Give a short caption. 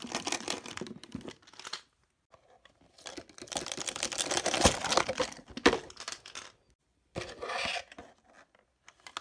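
Clear plastic shrink-wrap on a Mini Brands capsule ball being torn and crinkled by hand, in three rustling bursts.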